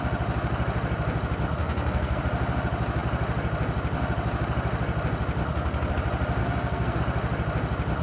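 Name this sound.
engine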